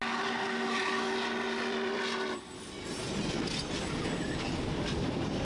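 A locomotive whistle sounds a chord for about two seconds, starting suddenly, then cuts off. After it, railroad cars roll past with a steady rumble and the clatter of wheels on the rail joints.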